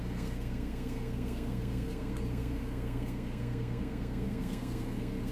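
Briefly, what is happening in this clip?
A steady mechanical hum with a faint constant whine, unchanging throughout, with a few faint ticks.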